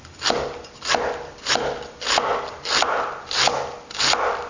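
A rectangular Chinese cleaver slicing through a head of green cabbage into thick shreds on a wooden chopping board. The sound is a crisp crunch of leaves ending in a knock of the blade on the board, repeated about seven times in an even rhythm, roughly every two-thirds of a second.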